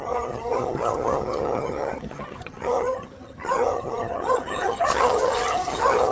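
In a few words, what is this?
dog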